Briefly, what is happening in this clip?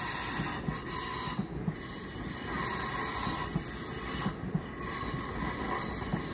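GWR Hitachi intercity train moving slowly along the platform, its wheels squealing in several high whistling tones that come and go, over a steady rumble with scattered clicks.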